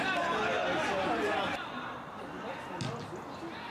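Men's voices calling out across an outdoor football pitch, loudest in the first couple of seconds, then quieter, with a single sharp thump about three seconds in.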